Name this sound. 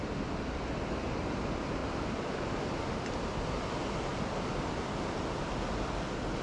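wind and river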